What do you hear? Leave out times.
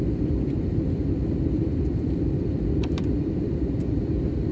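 Airliner cabin noise in flight: a loud, steady rumble of engines and rushing air, with a faint steady whine above it.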